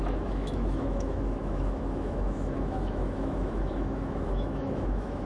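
Penang Hill funicular car running downhill, a loud steady low rumble of its wheels on the rails with a faint hum.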